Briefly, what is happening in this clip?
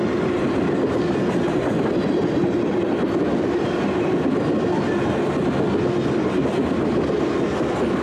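Covered hopper cars of a long freight grain train rolling past close by: a steady, loud rumble of steel wheels on rail with clickety-clack over the rail joints and a steady hum through it.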